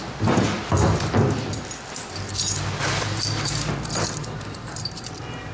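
Rummaging in a wooden locker: a dull knock about half a second in, then a few light metallic clinks and jingles of keys around the middle.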